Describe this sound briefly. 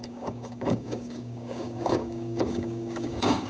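Plastic trunk sill trim panel being pried up with a plastic trim tool: an irregular string of clicks, snaps and knocks as its clips pop loose and the panel is worked free. A faint steady low hum runs underneath.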